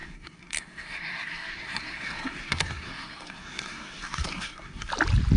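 A baitcasting reel cranked to bring a hooked fish in to a kayak, with a sharp click about half a second in. Water splashing and knocking start near the end as the fish nears the boat.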